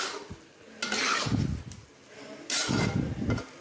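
Metal spatula scraping and stirring thick grated-carrot halwa around a metal kadhai, in three long strokes about a second and a half apart. The carrots' liquid has mostly cooked off, and the halwa is being stirred continually so it dries and does not catch on the bottom.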